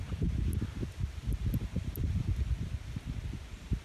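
Wind buffeting the microphone in irregular low rumbles.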